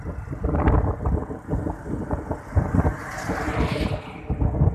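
Wind buffeting the microphone over the low rumble of a vehicle on the move, with a hissing swell about three seconds in.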